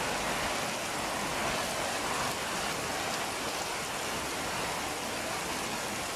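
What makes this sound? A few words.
rain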